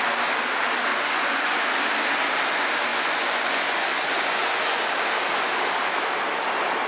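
Rubber-tyred Montreal Métro train moving along the station platform: a loud, steady rushing noise with no distinct clicks or knocks.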